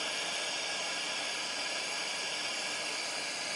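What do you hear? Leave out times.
Gas torch flame hissing steadily while it heats a seized exhaust manifold stud, the heating stage of heat-and-quench stud removal.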